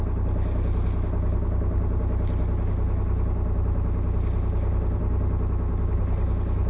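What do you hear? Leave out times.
Sailboat's inboard diesel engine running steadily under way, a constant low drone.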